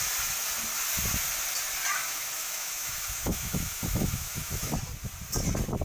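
Chopped mustard greens (lai pata) hissing steadily as they cook down in a wok-like kadai on a gas burner, releasing their water. From about halfway through, a spatula stirs them, with irregular low knocks against the pan.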